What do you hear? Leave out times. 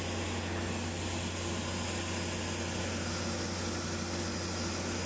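Diesel engine of a Philippine National Railways train running steadily, a loud, even, low-pitched drone with steady humming tones above it that holds without change.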